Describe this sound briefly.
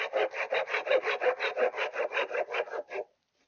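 Silky Bigboy folding saw cutting through a dead, dry wooden pole with fast, even back-and-forth strokes.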